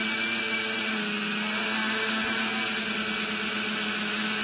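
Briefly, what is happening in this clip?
Rhino tricopter's motors and propellers whining steadily in flight, the pitch dipping and recovering a few times as the throttle changes.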